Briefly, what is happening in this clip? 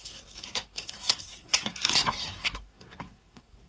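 Makeup Revolution Tasty Avocado eyeshadow palette being slid out of its cardboard sleeve and handled: scattered light clicks and taps.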